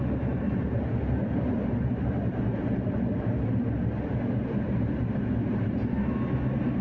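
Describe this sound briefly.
Two-car Tatra T3R.PLF tram running on street track: a steady rumble of wheels on rails and running gear.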